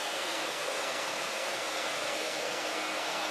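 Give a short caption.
Hand-held hair dryer with a diffuser attachment.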